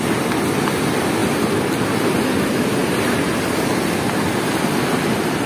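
Fast, turbulent water rushing through a sluice gate and churning at the foot of a concrete weir: a steady rushing noise.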